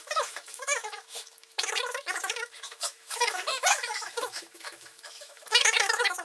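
A person's hard, hissing breaths, sniffs and mouth noises in irregular bursts as his mouth burns from very hot chili pizza, with a blow of the nose into a tissue about three and a half seconds in.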